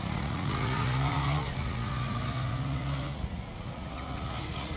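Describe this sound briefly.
Off-road motorcycle engines revving up and dropping back again and again as the bikes accelerate and slow through a dirt course.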